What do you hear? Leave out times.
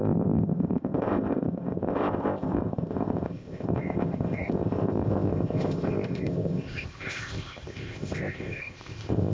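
Wind buffeting the microphone: a loud, gusting rumble that rises and falls unevenly.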